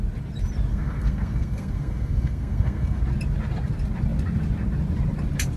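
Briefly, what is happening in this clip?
Cabin sound of a moving passenger bus: the engine's low steady drone with road noise.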